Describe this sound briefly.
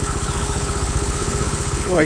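Trials motorcycle engine idling steadily, its firing pulses running evenly with no revving.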